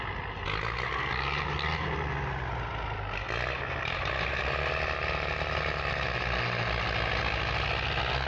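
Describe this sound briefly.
Diesel engines of two Belarus tractors in tandem working under heavy load, engine speed sagging and picking up again several times as they strain against a badly stuck, fully loaded sugarcane trolley.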